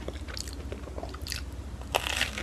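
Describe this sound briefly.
Close-up chewing of potato salad toast: a run of small wet mouth clicks.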